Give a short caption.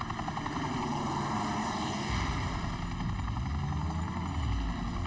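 Helicopter in flight: a steady, fast rotor chop.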